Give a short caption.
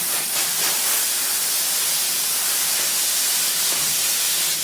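Mazak Optiplex 3015 fiber laser cutting 1.0 mm zinc-galvanized steel sheet: a loud, steady hiss of nitrogen assist gas jetting from the cutting nozzle, with a fine, fast crackle running through it.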